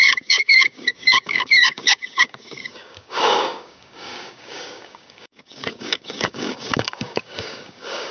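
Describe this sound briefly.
Bow drill fire-making.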